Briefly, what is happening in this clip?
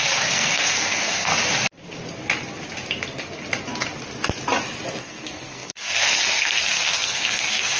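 Phasa fish frying in hot oil in an aluminium wok, a steady sizzle.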